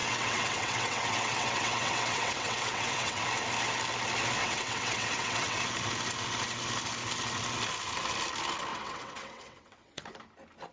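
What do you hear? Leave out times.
A small belt-driven Craftsman 109 bench lathe running with a steady hum and hiss.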